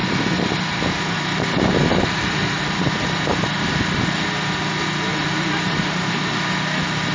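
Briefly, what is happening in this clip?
Portable generator's engine running at a steady hum throughout.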